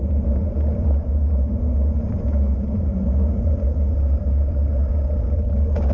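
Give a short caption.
Steady, heavy low rumble of wind and road noise on a camera riding on a moving vehicle.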